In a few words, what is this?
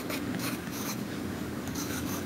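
pencil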